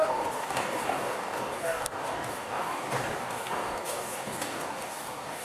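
Large gym hall ambience during a grappling bout: bare feet shuffling and slapping on the wooden floor, with indistinct distant voices, a short rising call near the start and a sharp click about one and a half seconds in.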